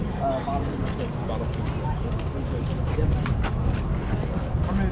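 Ball-field sounds: distant players' and spectators' voices over a steady low rumble, with one sharp smack right at the start and a few faint clicks later.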